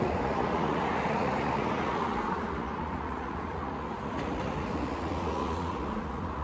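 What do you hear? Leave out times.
Road traffic passing on a city street.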